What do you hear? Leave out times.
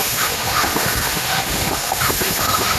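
Pontoon boat under way at speed: a steady rush of wind and water with the boat's motor running underneath.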